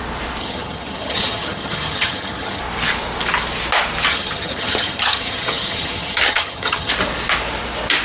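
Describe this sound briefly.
Black iron-on vinyl and its clear plastic carrier sheet being peeled and handled.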